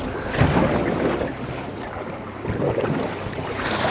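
Wind buffeting the microphone and sea water slapping against the hull of a drifting boat, swelling and easing unevenly.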